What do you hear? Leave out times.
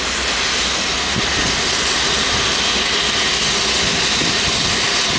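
Steam locomotive 3801, a NSWGR C38-class streamlined Pacific, approaching and passing with its train of heritage carriages, the rumble growing steadily louder.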